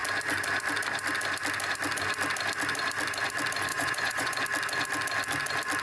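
Automatic gold chain making machine running steadily, forming gold wire into chain links. It makes a fast, even mechanical clatter of many strokes a second over a steady motor whine.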